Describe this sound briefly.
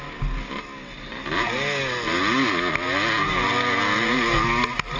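Motocross dirt bike engine heard close up from a camera mounted on the bike, revving hard and dropping back again and again as the rider accelerates, shifts and rolls off through the turns and jumps of a race.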